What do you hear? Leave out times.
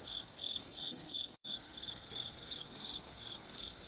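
Chorus of autumn crickets and other singing insects: a steady high continuous trill.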